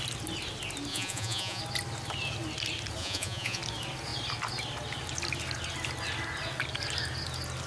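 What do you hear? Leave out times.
Ducklings peeping: a constant run of short, high, falling chirps from several birds at once, with small splashes and drips as they swim and dabble in shallow water. A low steady hum runs underneath.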